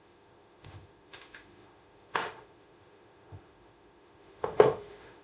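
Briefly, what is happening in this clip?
Scattered clicks and taps of small diecast model parts, pins and a hand tool being handled and set down on a workbench.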